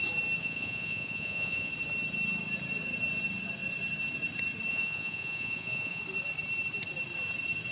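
A steady high-pitched drone that holds one unchanging pitch, over a faint low rumble.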